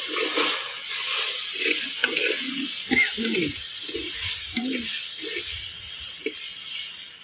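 Eel meat frying in hot oil in a clay pot, a steady sizzle, with a metal ladle scraping and knocking against the pot as it is stirred. The sound cuts off abruptly near the end.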